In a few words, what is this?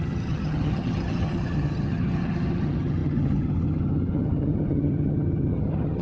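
motorcycle engine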